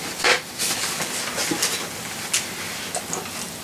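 A single sharp click about half a second in, then faint scattered ticks and rustles as a small food item is handled and unwrapped.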